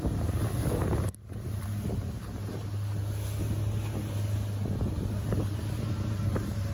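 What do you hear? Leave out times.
Motorboat running at speed through rough sea: a steady, loud engine drone under the rush and splash of water against the hull, with wind on the microphone.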